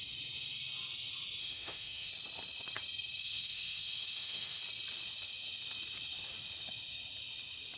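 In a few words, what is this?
cicada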